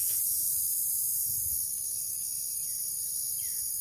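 A steady, high-pitched chorus of insects buzzing and shrilling over faint outdoor background noise.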